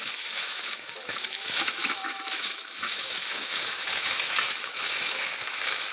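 Tissue paper wrapping being unfolded and handled, crinkling and rustling continuously.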